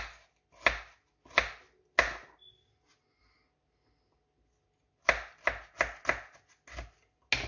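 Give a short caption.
Knife chopping vegetables on a plastic cutting board.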